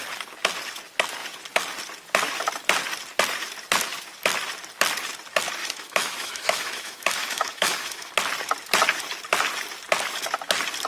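Schrade SCAXE4 tactical tomahawk chopping into a dead conifer log with fast, heavy strokes, about two sharp chops a second at an even pace.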